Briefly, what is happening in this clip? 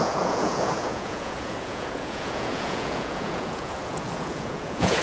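Rough sea surf breaking on a beach, a steady rush of waves.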